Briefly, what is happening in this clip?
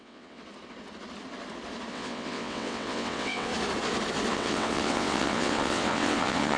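A train running on rails, its wheels clicking over the rail joints.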